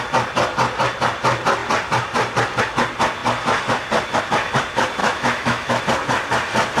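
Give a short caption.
Steam locomotive working hard past at close range, its exhaust chuffing in a quick, steady rhythm with hissing steam.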